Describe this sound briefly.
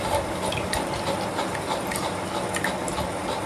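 Hand swishing and rubbing idli rava in water in a steel bowl to wash it: faint sloshing and grainy rubbing, with a few small clicks.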